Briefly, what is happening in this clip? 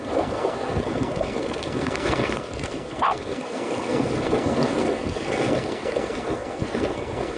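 Wind and choppy sea water washing against a concrete breakwater, with raincoat fabric rustling over the microphone.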